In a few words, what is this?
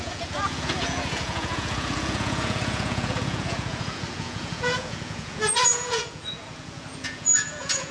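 voices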